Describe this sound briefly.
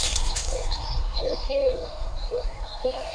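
Outdoor nature ambience: birds calling and chirping over a light breeze.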